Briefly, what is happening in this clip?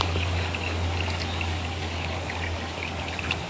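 Shallow creek water flowing and trickling, a steady faint rush.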